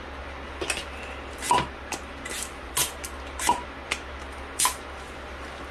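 Four sharp knocks of a hard object, spaced about a second apart, the first the loudest, with a couple of fainter taps between them.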